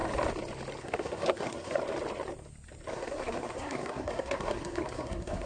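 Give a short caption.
Plastic toy truck and its trailers rattling as their wheels roll over rough concrete and gravel.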